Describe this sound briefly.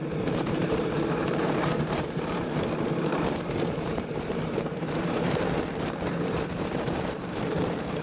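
Wheels rolling fast down a paved track: a steady hum and rumble of tyres on asphalt, with small knocks from the bumps and wind buffeting the microphone.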